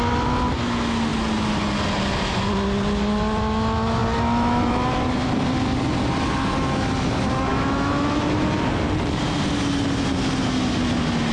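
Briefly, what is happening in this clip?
MV Agusta Brutale 910's inline-four engine under way, its pitch climbing and dropping repeatedly as the bike accelerates and slows, over a loud, steady rushing noise.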